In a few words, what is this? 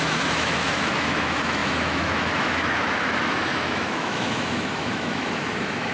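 ocean waves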